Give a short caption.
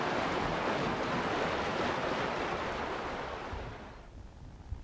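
Muddy stormwater rushing and churning in a flash-flood torrent, a loud steady rush.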